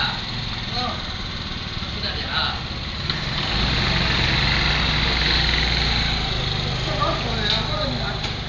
Minsheng Rd., Liuqiu Township - In the street
In the street, In front of the convenience store